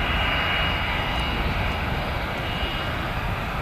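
Airbus A330-243's Rolls-Royce Trent 700 turbofans running at taxi power: a steady jet rush with a steady high-pitched whine over it.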